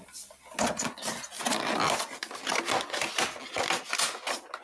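Plastic and cardboard packaging of a razor gift set being handled and opened, an irregular run of sharp crackles and clicks.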